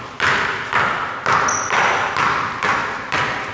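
Basketball dribbled steadily on a hardwood gym floor, about two bounces a second, each bounce echoing in the large hall. A brief high squeak sounds about a second in.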